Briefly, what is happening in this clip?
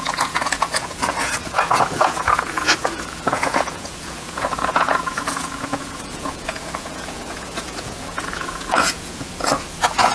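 Hand tools and wooden pieces being handled on a wooden workbench: irregular light knocks, clicks and taps of wood and metal being set down and moved about.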